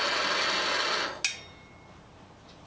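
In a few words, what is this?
propane torch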